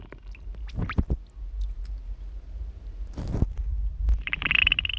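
Muffled underwater rumble and water noise from a camera held in the lake, with scattered clicks and a thud, and a short rapid rattling near the end.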